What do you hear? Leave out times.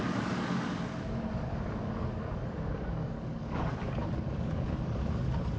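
Kubota compact track loader's diesel engine running steadily while it works, pushing and scraping up a pile of sawdust.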